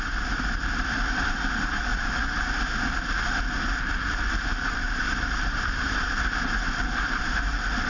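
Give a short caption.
Steady rushing noise of riding along on a bicycle: wind on the microphone mixed with tyre and road noise, with no distinct events.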